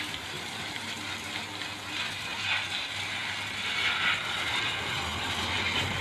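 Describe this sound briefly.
High-pressure water jet from a washer lance spraying a pickup's tyre and wheel arch.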